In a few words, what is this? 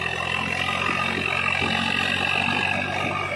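tractor engine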